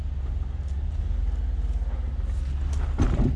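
Engine of a 4x4 running at low speed as it crawls over trail rocks: a steady low rumble, with a brief louder noise about three seconds in.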